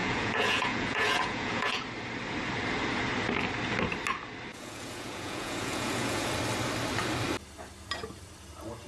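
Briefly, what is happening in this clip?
Chopped food sizzling in a frying pan on a gas burner, with sharp clacks of a wooden spatula against the pan and of a knife on a wooden cutting board.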